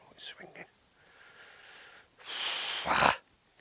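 A man's short groan as his putt misses, then a loud, long exhale of frustration about two and a half seconds in.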